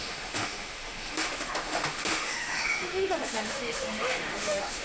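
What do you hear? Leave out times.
Background chatter of shoppers with children's voices, no one speaking close to the microphone.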